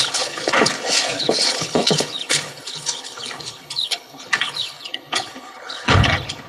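Footsteps and shuffling on a hard floor as several people come in, then a wooden front door with glass panels is pushed shut with a heavy thud about six seconds in.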